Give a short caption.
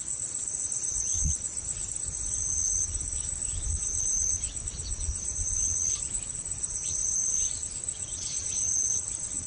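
Night crickets chirring steadily.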